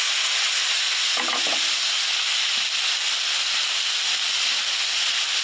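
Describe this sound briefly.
Glazed chicken pieces sizzling in a hot cast-iron grill pan over a fire: a steady hiss that slowly dies down.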